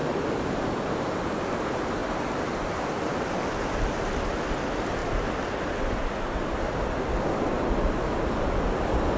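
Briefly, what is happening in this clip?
Ocean surf breaking on the beach: a steady rushing of waves.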